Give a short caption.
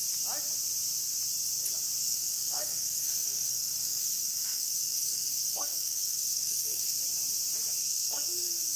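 A chorus of cicadas, a loud steady drone throughout.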